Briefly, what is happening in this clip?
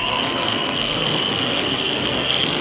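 Loud, steady machinery din of a forging hammer at work on a hot workpiece: a constant roar with a high-pitched whine running through it and a few faint knocks.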